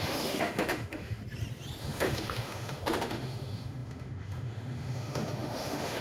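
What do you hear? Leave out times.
HSP Flying Fish RC touring car with a brushed 540 motor on a 2S battery, doing a speed run over rough, cracked concrete: the motor and drivetrain whine as it runs, with tyre noise and repeated sharp knocks as it bangs over the cracks and bumps.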